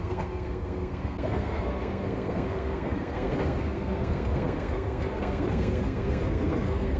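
Electric train running at speed, heard from inside the carriage: a steady rumble of wheels on rail with scattered clacks over the rail joints. A steady hum stops about one and a half seconds in.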